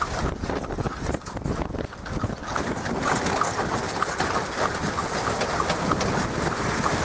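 Horse's hooves clip-clopping on a paved road over the steady rumble and rattle of a horse-drawn buggy rolling along.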